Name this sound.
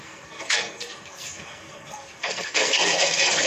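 spoon stirring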